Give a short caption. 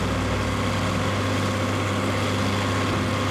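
Farm tractor engine running at a steady speed, driving a silage bagger, with the bagger's machinery humming along.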